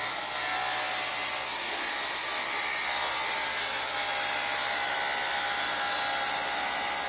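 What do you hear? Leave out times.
Table saw ripping a half-inch-thick sheet of Lexan polycarbonate (high-impact "bulletproof" plastic). The blade and motor run steadily through the cut.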